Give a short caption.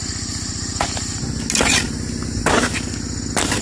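Insects chirping steadily in a high, even drone, with sharp knocks breaking through.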